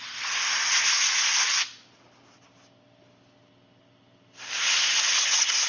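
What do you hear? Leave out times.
Compressed-air blow gun hissing in three blasts, blowing chips out of freshly tapped holes in a bearing housing.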